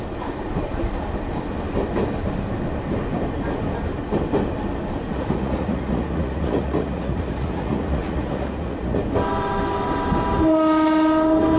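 Fukushima Kotsu 1000-series (ex-Tokyu 1000) electric train running along the track, heard from the driver's cab. About nine and a half seconds in, the horn sounds: a steady held tone that gets louder, lasting about three seconds with a brief dip in the middle.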